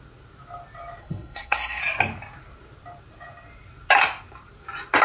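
Steel kitchen utensils clinking and clattering in three short bursts, about two, four and five seconds in, with quiet between.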